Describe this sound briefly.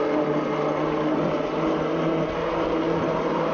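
Zugo e-bike's electric motor whining while riding.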